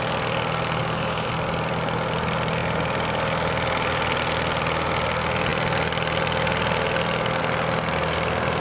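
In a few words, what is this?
tractor engine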